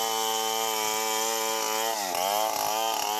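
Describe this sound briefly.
Long-bar two-stroke chainsaw running at full throttle, ripping lengthwise down a big antipolo log to mill planks.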